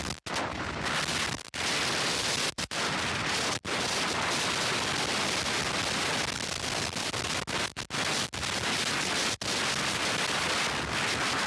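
Heavy wind noise rushing over the microphone of a motorcycle ridden at top speed, loud and constant, cutting out for an instant several times.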